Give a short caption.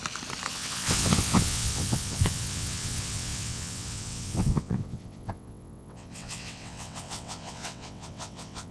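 Wire whisk beating egg whites in a glass bowl, in spells of fast whisking with pauses of scattered light clicks between.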